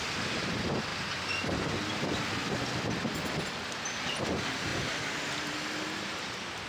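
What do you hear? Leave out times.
Road traffic on a city street: cars and vans driving past with a steady road noise.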